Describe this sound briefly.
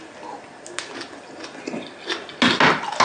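Close-up eating sounds: chewing of baked spaghetti and small clicks of a metal fork against a glass baking dish.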